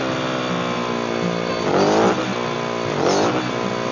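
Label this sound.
chainsaw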